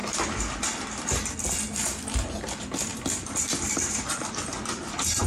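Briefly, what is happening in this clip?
A German shepherd and a yellow Labrador eating dry kibble from stainless steel bowls: a continuous irregular crunching and clicking of chewed kibble and teeth against metal, with a few louder knocks of a bowl on the wooden floor.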